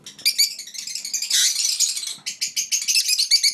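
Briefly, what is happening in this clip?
Peach-faced lovebirds calling.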